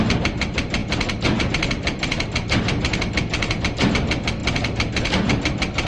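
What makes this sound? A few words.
ticking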